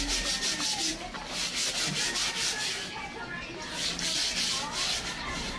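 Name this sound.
scrubbing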